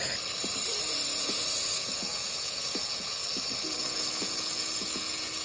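Steady hiss of a brazing torch flame heating a copper line joint during brazing.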